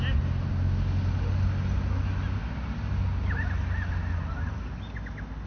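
Outdoor ambience: a low, steady rumble with a few short bird calls scattered through, a small cluster of chirps about two-thirds of the way in.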